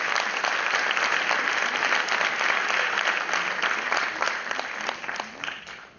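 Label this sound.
audience applause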